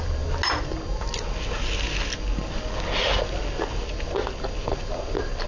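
Steel chopsticks clinking against a ceramic plate as food is picked up: a few sharp separate clinks, with soft chewing between them.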